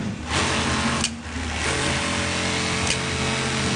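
Industrial sewing machine running fast, starting about half a second in, stopping briefly and then running on steadily, over a low motor hum.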